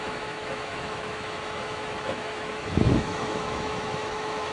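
Cooling fan of a DMX scanner light running steadily, a whooshing noise with a steady hum through it. A short low thump comes about two and a half seconds in.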